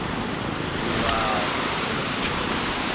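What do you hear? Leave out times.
Rushing floodwater of a swollen, muddy river pouring through rapids: a steady loud rush.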